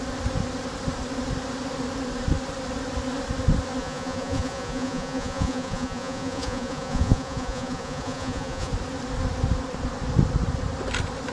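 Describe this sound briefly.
Honeybees buzzing at an open hive, a steady hum, with many newly hatched drones among them. Occasional low bumps and a few sharp clicks sound over the buzzing.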